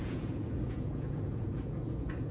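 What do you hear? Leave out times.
Dexter T900 commercial front-load washer running mid-cycle: a steady low hum and rumble with a few faint ticks.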